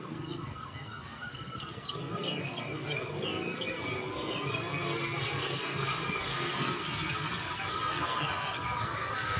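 Small birds chirping in quick, repeated calls over a low, steady engine hum that grows slightly louder in the second half.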